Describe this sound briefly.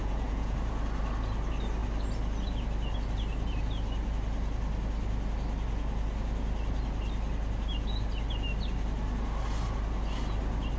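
Steady low rumble of the heavy camper van's engine.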